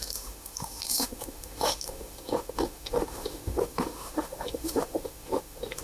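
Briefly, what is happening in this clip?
A person chewing and biting raw leafy greens close to the microphone: many small, irregular crunches and clicks.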